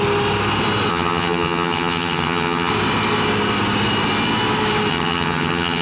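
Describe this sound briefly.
UD Quester GKE 280 truck's GH8E diesel engine running at a steady speed.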